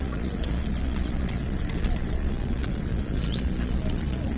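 Outdoor ambience: a low steady rumble with a few faint, short, rising bird chirps, one right at the start and one about three and a half seconds in.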